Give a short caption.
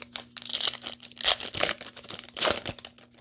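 Foil trading-card pack wrapper being torn open and crinkled by hand.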